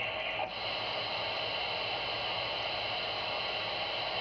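CB radio receiver on AM hissing with steady static through its speaker; a transmission cuts off under a second in, leaving an even, loud hiss.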